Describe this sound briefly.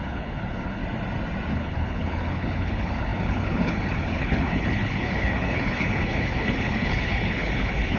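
A long train of pear-shaped hopper wagons rolls slowly past over a steady rumble.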